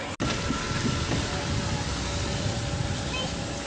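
Steady rumble and hiss of road traffic and vehicle noise, following an abrupt break in the sound about half a second in.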